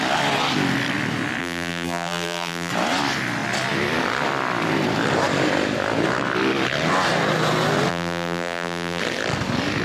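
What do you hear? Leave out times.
Several motocross dirt bike engines racing, revving up and down in overlapping pitch sweeps as the bikes accelerate along the track.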